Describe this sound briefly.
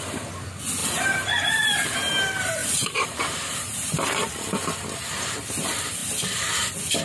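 Dry flattened rice (poha) poured by hand from a metal tray into an aluminium pot, a steady rustling hiss of falling flakes.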